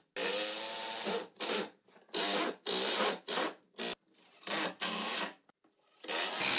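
Bosch 12 V cordless driver driving screws through a plywood fence into the sled base, running in a string of short bursts of a second or less, with pauses between as each screw is set.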